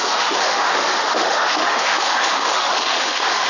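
Audience applauding: many hands clapping at once, starting suddenly and easing off near the end.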